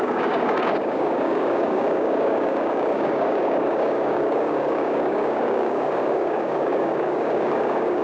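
Goodyear airship's piston engine and propeller running steadily: a loud, even drone, with a rapid flutter that fades about a second in.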